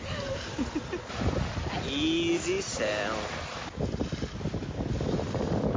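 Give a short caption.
Wind buffeting the microphone and water rushing along a sailboat's hull while it sails in open water. The sound comes in several short clips that change abruptly.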